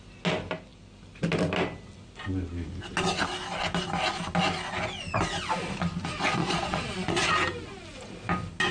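Metal spoon stirring and scraping spices frying in oil in a stainless-steel karahi, with sharp clinks of the spoon against the pan. A few clinks come early, then a longer stretch of busy stirring and scraping, then two more clinks near the end.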